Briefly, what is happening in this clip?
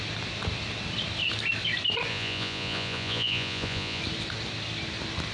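Small birds chirping in short, high, scattered calls over a quiet outdoor background.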